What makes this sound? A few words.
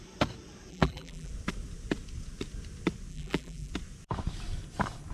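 chopping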